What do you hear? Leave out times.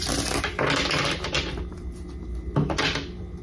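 Tarot cards being shuffled by hand.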